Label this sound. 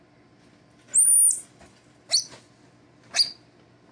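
squirrel monkey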